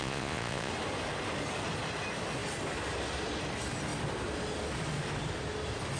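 Freight cars of a passing Norfolk Southern mixed freight train, mostly covered hoppers, rolling by close to the track: steady, loud wheel-on-rail noise.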